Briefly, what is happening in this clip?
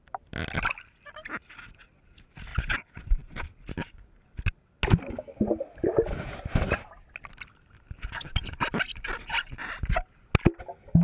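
Lake water splashing and gurgling around a waterproof action camera as it is dunked and moved in the shallows, with many irregular knocks and scrapes from the camera housing being handled.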